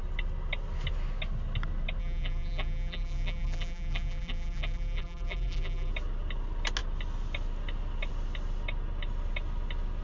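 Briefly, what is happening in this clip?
Volvo FM4 truck's diesel engine running steadily under way.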